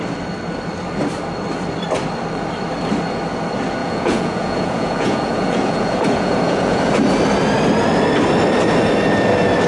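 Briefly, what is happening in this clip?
Diesel freight locomotives approaching and passing: engine drone with a steady whine that rises in pitch, growing louder throughout.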